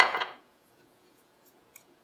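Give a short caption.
Hand-pushed curved carving gouge slicing shavings from a beech board.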